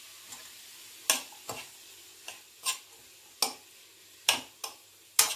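A steel spoon stirring radish and greens in a kadhai, clacking and scraping against the pan about nine times at an uneven pace, starting a little under one and a half seconds in, over a faint steady sizzle from the pan.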